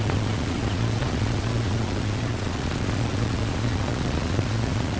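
Steady electrical mains hum with a hiss over it, broken only by a few faint clicks.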